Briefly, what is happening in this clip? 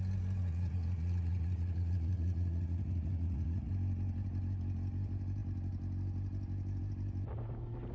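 Honda CB400 Super Four Spec II's inline-four engine idling steadily.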